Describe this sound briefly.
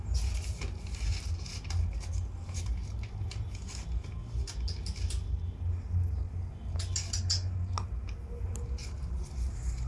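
Plastic crinkling and rustling in short irregular bursts as kittens scamper and play on it, over a low steady rumble.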